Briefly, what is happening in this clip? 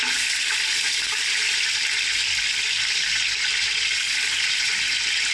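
Whole spices (cinnamon sticks, bay leaf, cloves and cardamom) hitting hot ghee and oil in a steel pot and sizzling.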